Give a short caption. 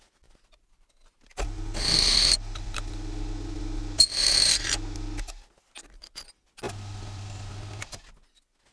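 Pillar drill motor started and stopped several times as holes are drilled through steel flat bar held in a machine vice, with short squeals from the bit cutting and a run of about six sharp surges as it bites.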